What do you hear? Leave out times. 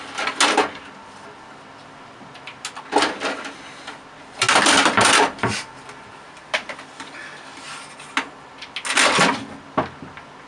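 Irregular clattering and clicking of small hard objects in short bursts.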